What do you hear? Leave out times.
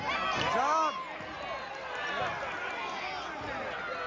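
Live high school basketball play in a school gymnasium: the ball being dribbled on the hardwood floor and sneakers squeaking.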